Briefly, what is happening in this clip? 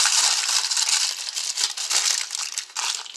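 Wrapping being crumpled and crinkled by hand.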